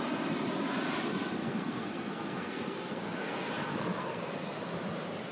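Landing airliner's engines going away after passing overhead: a broad roar with a faint whine, fading steadily.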